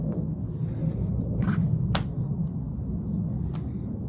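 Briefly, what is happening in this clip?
Flour tortillas slapping, a few sharp slaps.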